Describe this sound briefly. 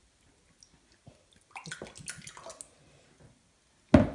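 A few sharp knocks and thumps.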